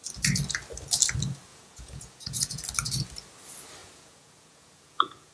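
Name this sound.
keyboard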